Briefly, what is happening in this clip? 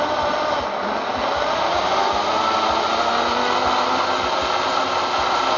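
Blendtec blender with a Wildside jar running on a manually set speed, puréeing pea soup.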